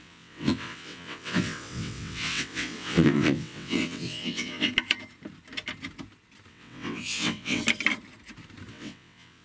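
Irregular clicks, taps and rustling from a hand handling thick battery cables and a plastic terminal boot at a power inverter.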